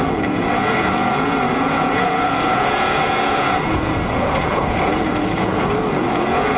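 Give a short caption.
On-board sprint car engine running hard, its pitch rising and falling as the car laps the dirt oval through the turns.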